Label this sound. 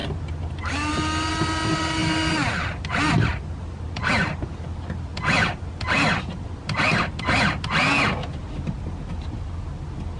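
cordless drill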